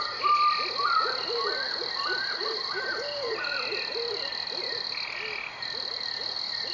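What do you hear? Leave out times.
Nature sound bed of overlapping animal calls over a steady high-pitched drone. Repeated low wavering croaking calls run through most of it.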